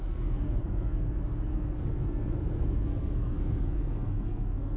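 Steady low rumble of a car's tyres and engine inside the cabin as it drives along the road.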